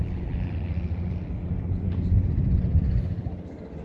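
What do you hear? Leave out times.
Single-engine banner-tow plane flying over the water, a steady engine-and-propeller drone.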